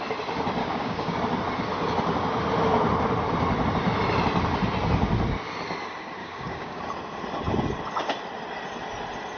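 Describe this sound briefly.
Express passenger train hauled by an electric locomotive passing at speed close by.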